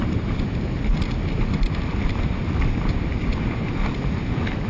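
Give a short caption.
Wind buffeting the microphone, with scattered small splashes of feet wading through shallow water over a reef flat.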